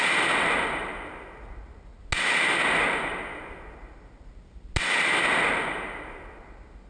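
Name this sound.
pistol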